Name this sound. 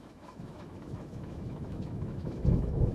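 thunderstorm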